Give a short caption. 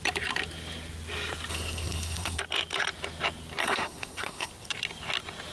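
Irregular small metal clicks and clinks of pliers working a nut and bolt loose from a wooden tool handle.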